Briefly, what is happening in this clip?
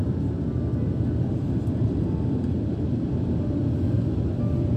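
Steady low rumble of a jet airliner's engines and rushing air, heard inside the cabin from a window seat over the wing.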